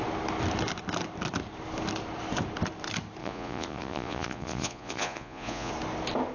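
Irregular clicks, taps and light clatter of equipment being handled, over a faint steady hum that stops about two-thirds of the way through.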